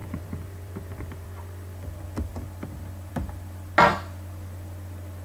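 Soft, scattered clicks of a computer mouse and keyboard while drafting in CAD software, with one short, louder sound about three and a half seconds in, over a steady low hum.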